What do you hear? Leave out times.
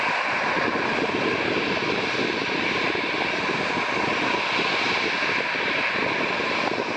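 Airbus A321neo's Pratt & Whitney geared turbofan engines running with a steady high whine, over a low rumble.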